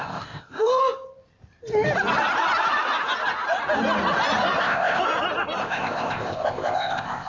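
Studio audience laughing, many voices at once. It breaks off about half a second in after a short voice sound, then swells again and slowly fades toward the end.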